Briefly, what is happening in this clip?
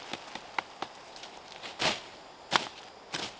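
A hand tool slashing through weeds and dry stalks in a steady rhythm.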